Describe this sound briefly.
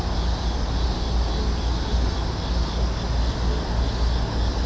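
Wind buffeting the microphone outdoors: a steady low rumble that keeps wavering in level, without pause.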